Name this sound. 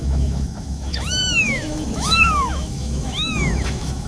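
kitten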